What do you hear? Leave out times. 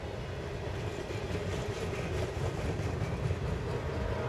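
Freight train of tank cars, covered hoppers and centerbeam flatcars rolling past at speed, steel wheels clattering over the rails in a steady, loud rumble.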